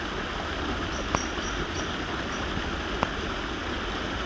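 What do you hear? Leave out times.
Steady rush of flowing water from a small park stream or water channel, with sharp clicks now and then.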